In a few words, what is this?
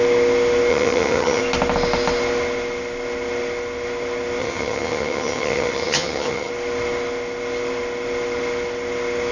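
incubator fan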